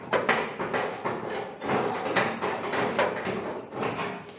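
A metal clamp being worked loose and pulled off the truck's front sheet metal: an irregular run of scrapes, clanks and rattles, with a sharp click near the end.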